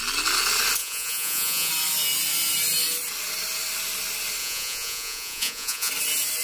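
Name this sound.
angle grinder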